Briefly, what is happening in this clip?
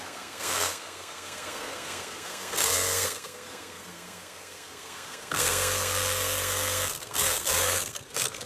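Industrial sewing machine stitching tent fabric in short runs, starting and stopping several times.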